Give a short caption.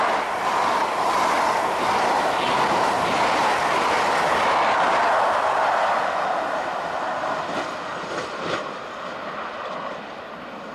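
A CrossCountry Voyager diesel train passing at speed, its sound fading away.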